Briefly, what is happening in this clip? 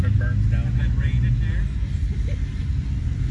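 Steady low vehicle rumble, with faint voices in the background.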